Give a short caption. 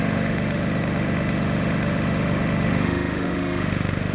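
Single-cylinder diesel engine of a two-wheel walking tractor running steadily and knocking under load as it hauls a trailer through mud.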